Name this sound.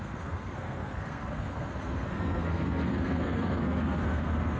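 rumble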